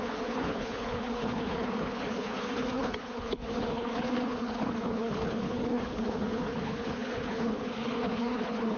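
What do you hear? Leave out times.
Swarm of honeybees buzzing in large numbers around an opened hive as its frames are being worked, a dense, steady hum.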